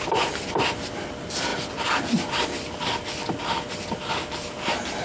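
Metal parts of a hydraulic floor jack's ram assembly being handled and tightened with hand tools: two sharp metallic clicks about a third and three quarters of a second in, then faint scraping and rubbing.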